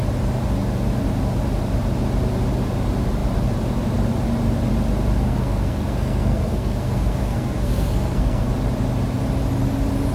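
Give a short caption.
Steady low rumble of city traffic heard from inside a car waiting at a red light.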